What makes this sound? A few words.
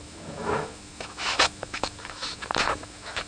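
handling noise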